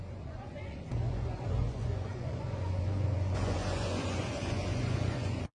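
Steady low rumbling background noise with indistinct voices, growing fuller and hissier partway through, then cutting off abruptly just before the end.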